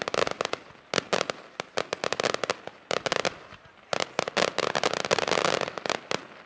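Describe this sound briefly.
Aerial firework shells bursting.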